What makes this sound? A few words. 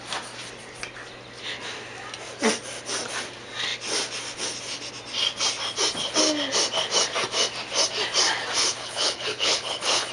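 baby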